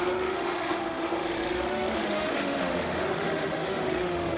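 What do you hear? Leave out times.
Several MotoGP racing motorcycles passing through a run of corners, their engine notes overlapping and rising and falling in pitch with the throttle and gear changes.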